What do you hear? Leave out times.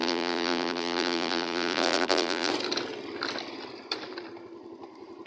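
A small motorbike engine running while the bike rides over a rough, stony dirt track, mixed with rattling and crunching from the bike and its tyres on the loose stones.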